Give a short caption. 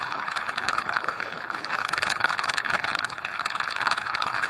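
Motorcycle engine running at speed, mixed with wind rushing and buffeting over a bike-mounted microphone.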